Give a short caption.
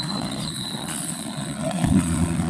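Table tennis balls clicking off tables and bats, a rally at the near table with play at other tables behind it, over a steady low rumble.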